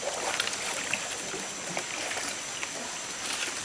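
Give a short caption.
Wooden canoe being paddled through water.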